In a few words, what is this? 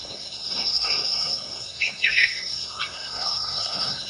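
insect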